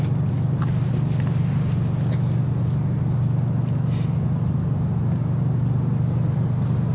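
A steady low rumble at an even level, with a few faint, short clicks and rustles above it.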